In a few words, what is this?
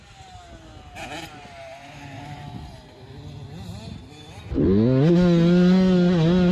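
dirt bike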